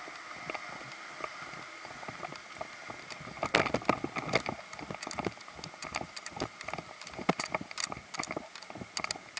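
Footsteps crunching and snapping over scattered twigs and leaves on wet pavement. They come as irregular sharp clicks and knocks, several a second, starting about three and a half seconds in.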